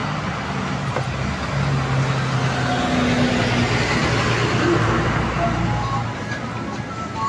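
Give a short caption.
A bus drives past close by in street traffic.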